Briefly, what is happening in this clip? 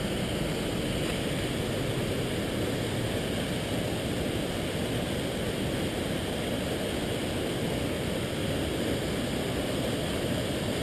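Mountain stream rushing through a narrow rock gorge: loud, steady white water pouring over boulders.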